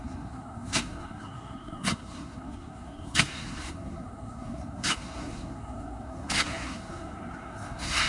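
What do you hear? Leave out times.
Hand work on wood.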